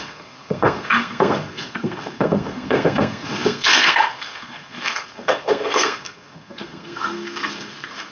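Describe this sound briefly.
Handling noise: irregular knocks, clunks and rustling as a person sits down on a wooden stool with an acoustic guitar and settles in among the microphone stands.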